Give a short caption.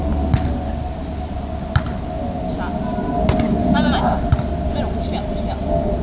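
A beach volleyball struck by players' hands and forearms during a rally.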